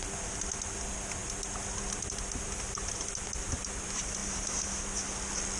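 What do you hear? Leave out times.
Spinning reel ticking in quick, irregular runs of clicks while a large catfish is being played on a heavily bent rod, over a steady low hum.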